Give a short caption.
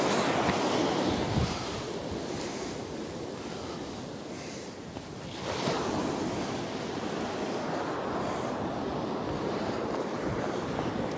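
Sea surf breaking and washing up a beach, in slow swells.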